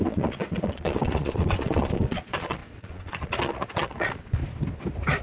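Hand screwdriver driving a screw through a metal mounting bracket into a plastic ceiling electrical box: faint, irregular clicks and creaks. The screw is a little too big for the box and cracks its plastic slightly.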